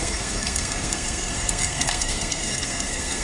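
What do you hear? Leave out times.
Underwater ambience picked up by a camera in a housing.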